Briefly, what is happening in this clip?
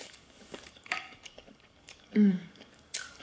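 Close-up mouth sounds of a person eating sauce-coated shrimp: scattered wet smacks and chewing clicks.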